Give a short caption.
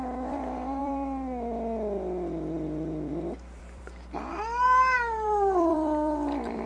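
An animal's long, drawn-out calls, several in a row, each sliding up and down in pitch.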